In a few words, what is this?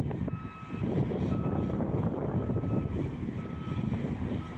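backup alarm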